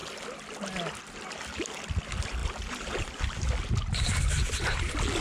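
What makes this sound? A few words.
wind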